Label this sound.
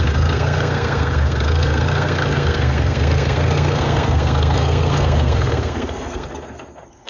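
tractor engine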